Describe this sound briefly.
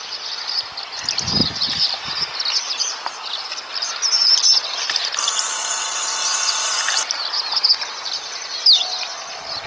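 A large flock of small birds calling in flight, a dense, continuous chatter of many short high chirps and squeaks.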